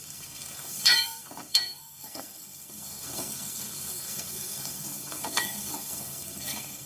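Sliced onions sizzling in hot oil in a metal kadai as they are sautéed soft, stirred with a steel spoon that scrapes and clinks against the pan. Two sharp ringing clinks come between a half and one and a half seconds in.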